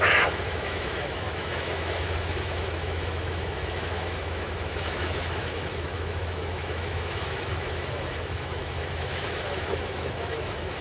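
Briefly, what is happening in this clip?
Wind buffeting the microphone and water wash over a steady low engine drone, heard from a boat out on the harbour.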